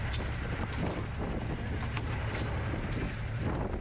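Recessed latch handle of a semi-trailer's metal door being turned and the door swung open, several short metallic clicks and clanks, over the steady low rumble of an idling truck engine.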